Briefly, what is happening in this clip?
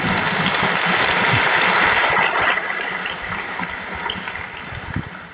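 Audience applauding.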